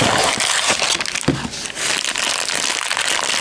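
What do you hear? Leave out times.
A cardboard blind box and the black foil bag inside it being handled and opened, with crinkling and crackling throughout.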